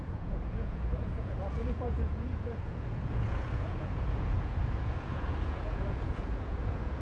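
Steady city road traffic: cars passing on the street, with faint voices talking in the background.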